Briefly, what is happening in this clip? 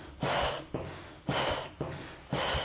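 A woman breathing hard and rhythmically while marching briskly on the spot.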